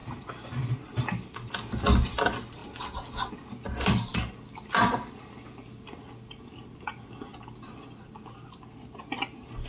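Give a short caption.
A man chewing a mouthful of grilled ribeye steak close to the microphone, with scattered soft wet smacks and mouth clicks.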